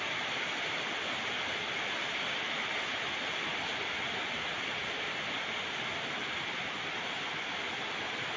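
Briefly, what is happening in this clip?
A steady hiss runs throughout.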